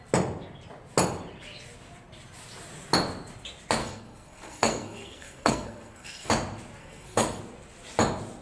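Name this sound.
knocking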